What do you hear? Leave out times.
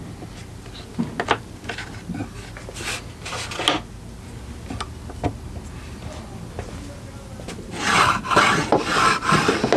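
Handmade wooden cantilever tool chest being handled: irregular knocks and sharp clicks of wood and brass hinge arms as its trays and lid are moved.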